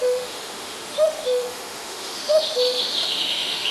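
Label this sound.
bird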